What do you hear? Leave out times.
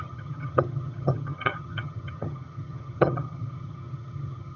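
Heavy steel tie-down chain clanking and rattling against a bulldozer's track in several short spells, over a steady low hum.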